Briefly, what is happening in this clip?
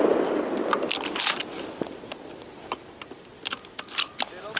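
Fabarm Martial pump-action 12-gauge shotgun firing: loud shots, mostly in quick pairs, each ringing out with a long echo. Between strings come rapid small clacks of shells being loaded into the gun and the pump being worked.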